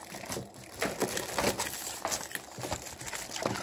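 Cardboard packing pieces and plastic wrap being handled and pulled off a ride-on toy car's motors: irregular crackling and rustling with small knocks.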